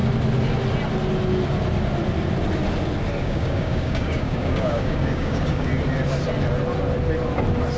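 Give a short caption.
City bus engine and drivetrain running as the bus drives, heard from inside the cabin.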